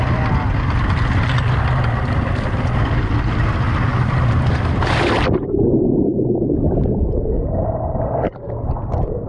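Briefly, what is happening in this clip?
Open-air wind and boat noise.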